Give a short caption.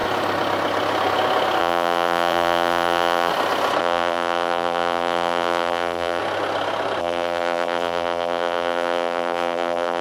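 Powered pallet stacker running steadily as it is driven across the warehouse floor: an even machine hum with a faint steady whine.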